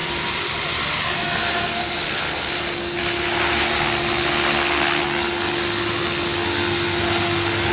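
Align T-Rex 500 radio-controlled helicopter hovering close by: a steady rush of the spinning rotor blades with a high, even whine from its drivetrain.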